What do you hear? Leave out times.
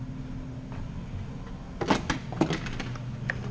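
Handling noises: scattered clicks, knocks and rustling as plastic packaging, a plastic bag and zip ties are pulled off and cleared away.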